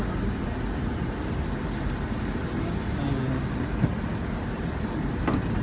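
Car engine idling, heard from inside the cabin as a steady low rumble, with one sharp click about three and a half seconds in and a few more clicks near the end.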